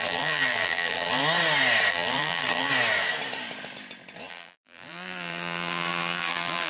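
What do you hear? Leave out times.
Husqvarna 572xp 70cc two-stroke chainsaw cutting through a log.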